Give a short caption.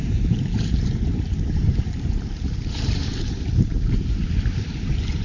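Wind buffeting the microphone over choppy sea, with waves washing and splashing against the bow of an outrigger boat under way.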